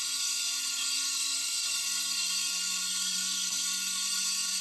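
Steady hiss of compressed air from a leak-down tester on a Kohler CV25 V-twin engine, leaking out of the pressurised cylinder past the intake valve and out through the carburetor. The hiss is the sign of an intake valve that isn't seating, with about 10% leakage.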